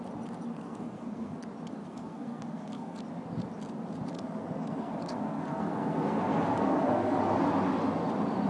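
Road traffic noise: a steady rumble that swells in the second half as a vehicle passes, with faint scattered high clicks in the first half.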